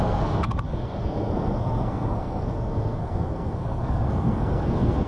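Wind rushing over the microphone of a camera carried in flight on a tandem paraglider: a loud, steady rumbling rush, with a brief click about half a second in.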